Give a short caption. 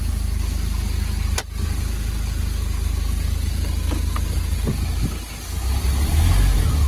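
A 180-horsepower MerCruiser boat engine idling steadily out of the water on a hose hookup, a constant low drone.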